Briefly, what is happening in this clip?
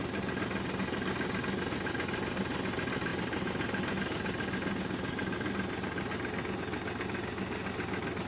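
Tractor engine running steadily, driving a sprayer tank's diaphragm pump through the power take-off to keep a thick paint-and-water mix stirred. The pump is under heavy strain from the paint.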